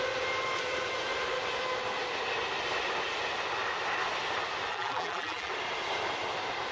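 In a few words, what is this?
freight train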